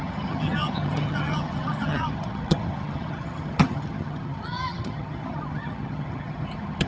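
A soccer ball being kicked: two sharp, loud kicks about a second apart, then two lighter touches near the end, with players shouting out short calls in between.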